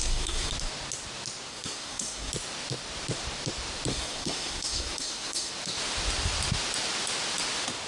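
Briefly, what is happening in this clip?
Tent stakes being hammered into the ground.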